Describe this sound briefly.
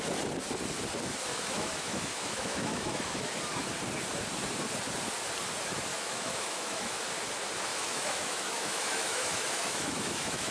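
Strong wind of a desert dust storm, a steady rushing noise that buffets the microphone.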